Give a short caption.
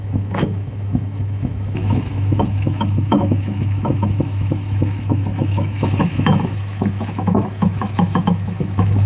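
Silicone spatula stirring and pressing blueberries cooking with sugar in a pan.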